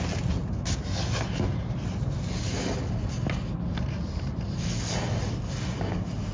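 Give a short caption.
A paper instruction sheet rustling and crinkling as its pages are handled and turned, with sharp crackles of the paper.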